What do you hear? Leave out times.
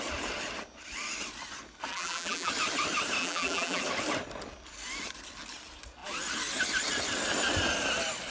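RC rock crawler's electric motor and gear drive whining in repeated bursts of throttle while it climbs steep rock.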